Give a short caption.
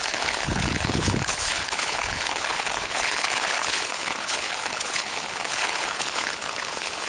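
A steady hiss of water.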